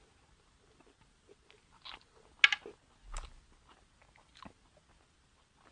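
Close-miked eating sounds of a person finishing pork momos: slow chewing, wet lip smacks and finger-licking, heard as scattered clicks. The sharpest smacks come a little under two and a half seconds in and again near the end, with a dull low bump about three seconds in.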